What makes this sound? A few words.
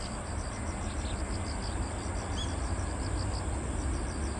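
jet airliner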